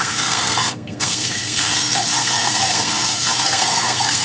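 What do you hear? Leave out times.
Kitchen tap running into a large aluminium pot of rice in a stainless steel sink while the rice is rinsed by hand.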